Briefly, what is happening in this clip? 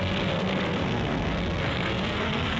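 HobbyKing X230 quadcopter's motors and propellers running, heard loud through the quad's onboard camera microphone: a steady hum whose pitch wavers with the throttle.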